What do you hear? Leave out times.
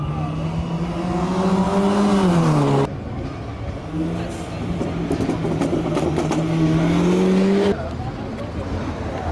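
Car engines revving over and over as cars drive slowly past.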